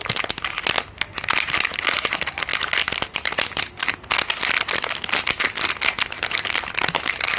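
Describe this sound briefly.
Continuous dense crinkling and crackling of plastic chocolate-bar wrappers, with no pauses.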